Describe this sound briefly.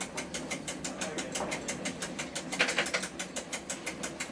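A train running along the track, heard from inside the driver's cab. It makes a fast, steady mechanical rattle, with a few louder clunks.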